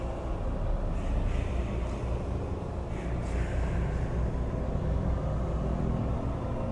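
Steady low background rumble, with a few faint soft scratches in the first half as a dry brush is worked over the miniature's rockwork base.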